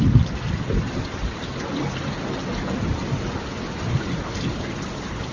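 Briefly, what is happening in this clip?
Water seeping and dripping from a moss-covered cliff face into a shallow pool: a steady, rain-like patter of many drops on the water, over irregular low rumbles.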